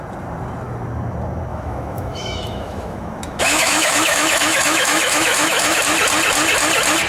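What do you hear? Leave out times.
Powered grease gun pumping grease into the steer-axle fittings (kingpins, slack adjuster, S-cam) of a Volvo VNL truck.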